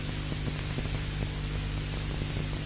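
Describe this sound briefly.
Steady electrical hum over hiss, the background noise of an old VHS recording of a TV broadcast, unchanged throughout with no other sound.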